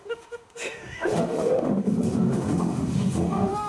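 Several lions fighting over a big snake, their loud growls starting about a second in and running on continuously.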